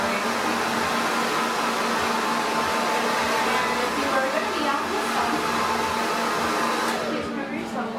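Handheld hair dryer blowing steadily on short hair, a constant rush of air with a steady motor hum. The airflow noise dies down near the end.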